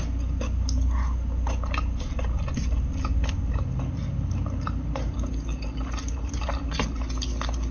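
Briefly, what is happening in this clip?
A person chewing and biting close to the microphone, eating dry chicken curry with rice by hand: irregular short wet clicks and crunches. A steady low hum runs underneath.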